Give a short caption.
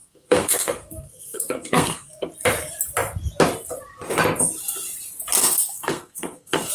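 Stainless steel bowl knocking and scraping as wet ragi flour dough is mixed by hand in it: a string of irregular clatters.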